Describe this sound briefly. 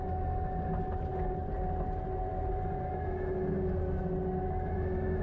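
Kubota SVL95-2s compact track loader's four-cylinder turbo diesel engine running steadily while the machine drives, heard loud from inside the cab, with a steady whine over the engine note.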